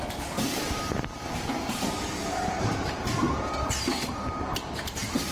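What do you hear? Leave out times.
Sauce packing machine running.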